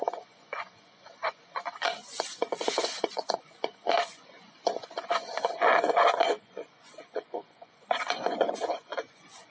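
Irregular rubbing and scraping with many sharp clicks and knocks, coming in patches with short pauses between.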